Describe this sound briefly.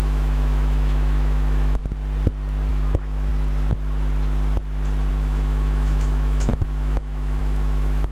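Steady low hum with about a dozen scattered short knocks and rubs as a whiteboard is wiped clean with a duster.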